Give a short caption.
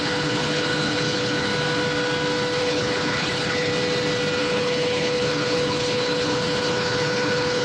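Ming Da CNC chair-part sanding machine running, a loud, steady whirring hum of its motors and sanding heads.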